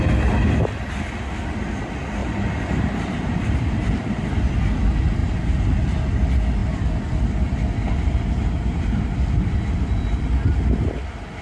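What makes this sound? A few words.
freight train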